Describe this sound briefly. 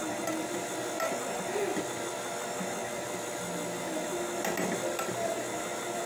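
KitchenAid electric hand mixer running steadily, its twin beaters whipping fresh cream in a bowl until it thickens.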